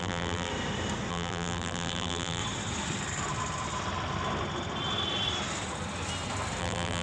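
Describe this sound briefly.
Auto-rickshaw's small engine running steadily under way in traffic, heard from inside the open cab.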